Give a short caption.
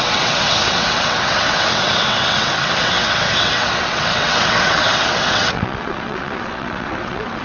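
Vehicle engines running at the scene, heard as several stretches of location sound that change abruptly at each cut.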